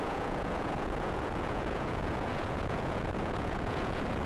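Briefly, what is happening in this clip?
Go-kart engine running hard, heard loud and close from an onboard camera, its note wavering up and down with the throttle, mixed with wind rushing over the microphone.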